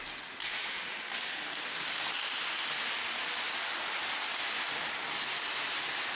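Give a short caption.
Applause echoing around an ice rink.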